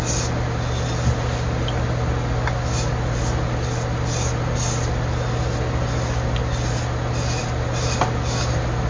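Steady low hum of an electric cup turner's small motor rotating a tumbler, with faint soft rubbing as a gloved hand spreads wet top coat over the turning cup.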